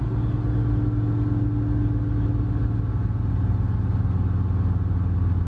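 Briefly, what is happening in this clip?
Diesel engine of an X73500 single-car railcar heard from inside the passenger cabin, a steady low drone as the train pulls away and gathers speed.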